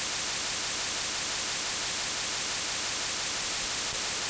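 Steady, even hiss of recording background noise, with no other sound.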